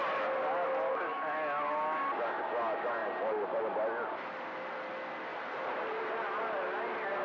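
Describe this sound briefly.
CB radio receiver tuned to channel 28 (27.285 MHz), carrying garbled, overlapping voices of distant stations coming in on skip. Steady whistling tones from competing carriers sit under the voices.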